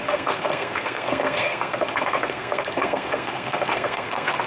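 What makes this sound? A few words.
clicking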